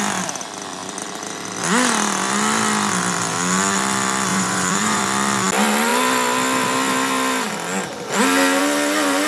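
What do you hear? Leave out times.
Husqvarna two-stroke chainsaw cutting through a burned log. Its engine pitch sags repeatedly as the chain bites into the wood and climbs again as it frees.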